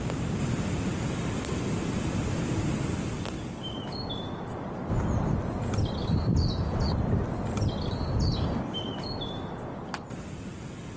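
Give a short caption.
Wood campfire burning with a steady hiss and a few sharp crackles.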